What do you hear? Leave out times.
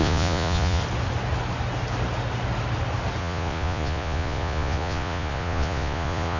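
Shallow river flowing steadily past the bank, a broad even rush of water.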